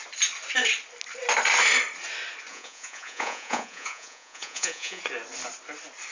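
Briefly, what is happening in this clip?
Crackling and small clicks of a snack packet being handled while food is shared out.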